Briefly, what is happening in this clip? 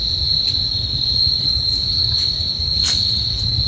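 Crickets trilling in a steady, unbroken chorus.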